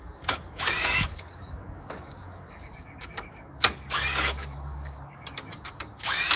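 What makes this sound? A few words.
cordless drill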